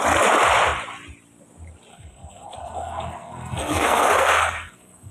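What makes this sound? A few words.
sea waves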